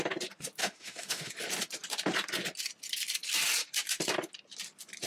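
Clear packing tape pulled off a handheld tape dispenser and pressed onto a cardboard box: a run of short rasps and crackles, with a longer pull of tape about three and a half seconds in.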